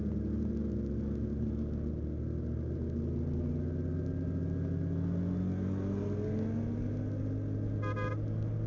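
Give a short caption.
Motorcycle engine under way.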